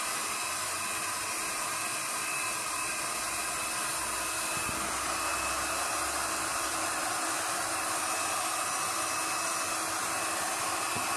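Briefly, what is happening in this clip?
Black+Decker heat gun running steadily, its fan blowing hot air with a faint steady whine, as it melts the wax cappings off a frame of sealed honeycomb.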